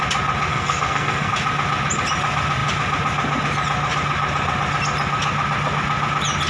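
A homemade ledok dump truck's single-cylinder diesel engine running steadily with fast, even low thumps and a steady high whine over it, while the bed is tipped to dump its load. Scattered faint clinks come from the broken brick rubble sliding off the bed.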